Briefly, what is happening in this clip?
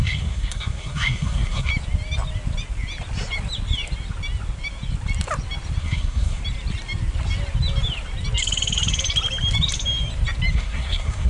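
Many birds calling in short high chirps.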